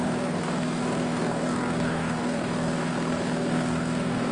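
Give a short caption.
Riding lawn mower's engine running steadily soon after a cold start.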